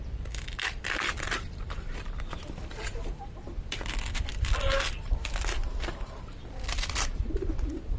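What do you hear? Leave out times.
Bamboo shoot husk sheaths being torn and stripped off by hand, in irregular bursts of tearing and crackling with rustling of the loose sheaths between.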